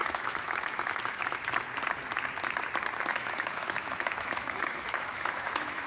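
An audience of dinner guests applauding at the end of a speech: dense, steady clapping from many hands.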